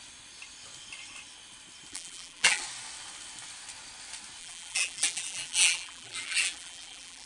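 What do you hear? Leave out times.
An egg omelette frying in oil in a metal pan over a wood fire: a faint sizzle, broken by scattered short scrapes and clinks of a metal spatula and tongs against the pan.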